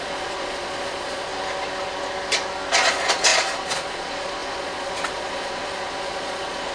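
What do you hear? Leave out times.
Slide projector running with a steady mechanical hum.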